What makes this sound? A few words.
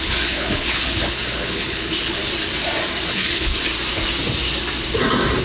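water tap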